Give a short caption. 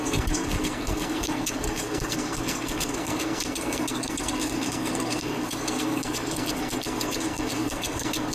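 Small pair of scissors opened and closed right at the microphone.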